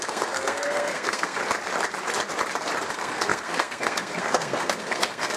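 Audience applauding, with many people clapping at once.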